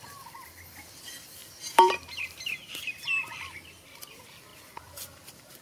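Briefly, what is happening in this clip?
Hands scraping and brushing dry soil.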